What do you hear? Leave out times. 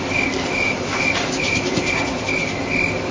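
A cricket chirping.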